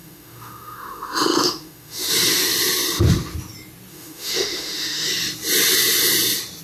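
A person breathing heavily, with several long breathy exhales and wheezes through the mouth, reacting to the burn of extra-spicy ramen. A single sharp thump a little after three seconds in.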